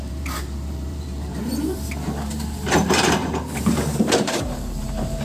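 Crawler excavator's diesel engine running with a steady drone, with two bursts of clattering and scraping about three and four and a half seconds in as the machine works.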